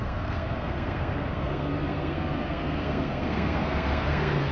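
Street traffic with a light truck's engine running close by, a low drone that grows louder in the last second or so as the truck passes.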